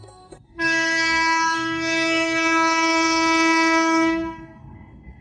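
WAP-5 electric locomotive's horn sounding one loud, steady blast of about four seconds, starting about half a second in. After it stops, the train's running noise goes on more quietly.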